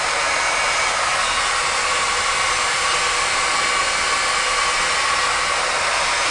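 Handheld heat gun running steadily, an even rush of blown air with a faint motor whine, as it heats heat-shrink crimp connectors on 12-volt wiring to shrink them.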